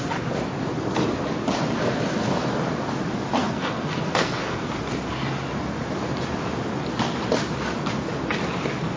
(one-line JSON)
{"title": "Northwest Washington, Washington, DC, USA - Weekend skateboarding at the Freedom Plaza", "date": "2016-10-18 10:00:00", "description": "Recording at Freedom Plaza, Washington, District of Columbia on a Sunday afternoon. There were about 20-30 skateboarders at this time and there is some light automobile traffic featured on this recording.", "latitude": "38.90", "longitude": "-77.03", "altitude": "21", "timezone": "America/New_York"}